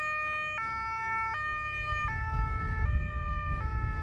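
Police motorcycle siren sounding a two-tone hi-lo pattern, switching between two pitches about every three-quarters of a second. A low engine rumble grows under it in the second half.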